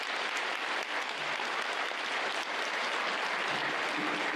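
A large audience applauding, many hands clapping steadily.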